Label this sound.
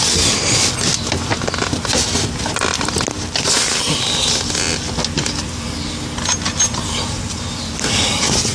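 cordless ratchet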